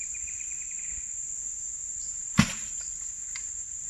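Steady, high-pitched chorus of crickets, and about two and a half seconds in a single sharp thud as a wooden pole is jabbed down into the shallow stream at the mouth of an electric eel's burrow to pin it.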